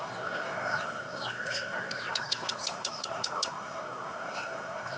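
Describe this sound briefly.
Chickens and small birds calling: a stream of short, high, falling chirps over steadier tones lower down.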